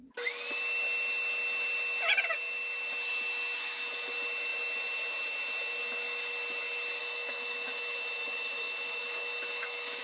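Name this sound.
vacuum cleaner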